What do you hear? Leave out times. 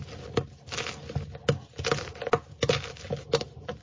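Blocks of crunchy white gym chalk (magnesium carbonate) being snapped and crushed between the hands: a constant run of dry, sharp cracks and crunches.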